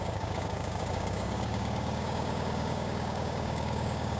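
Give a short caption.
1969 VW Beetle's air-cooled flat-four engine idling steadily, with its vacuum advance line plugged for a base ignition timing check.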